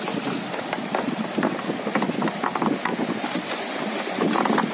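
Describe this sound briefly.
Rushing river water splashing around a wooden raft as it runs through rapids.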